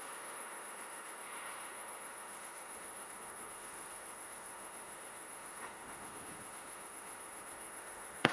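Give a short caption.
Fireworks shells bursting.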